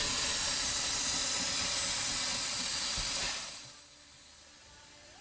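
Steam hissing loudly out of the boat's inboard engine as the engine bay is opened, coolant boiling off from an engine that has cut out and lost its coolant. The hiss starts abruptly and fades away about three and a half seconds in.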